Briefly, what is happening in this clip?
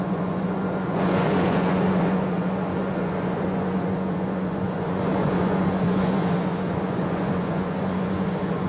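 OD (cylindrical) grinder running.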